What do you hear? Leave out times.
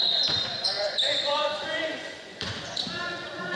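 Basketball being dribbled on a hardwood gym floor during a game, with players' and spectators' voices.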